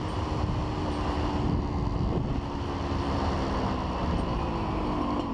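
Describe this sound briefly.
Yamaha two-stroke motorcycle engine accelerating.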